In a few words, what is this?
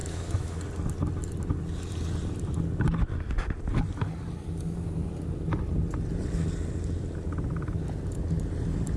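boat engine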